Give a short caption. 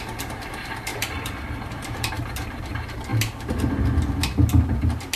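Bassoon played with extended technique.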